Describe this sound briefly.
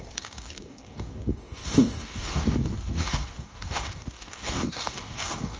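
Footsteps on dry leaf litter: a person walking at a steady pace, each step a short rustle of leaves.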